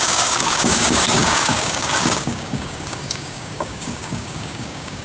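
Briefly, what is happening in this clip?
Rustling and scraping with small sharp clicks as trap wire is wrapped and twisted around the bottom rung of a welded-wire hog panel.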